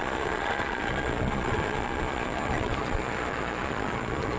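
Yamaha SZ single-cylinder motorcycle running steadily on the move, its engine mixed with steady wind and road noise.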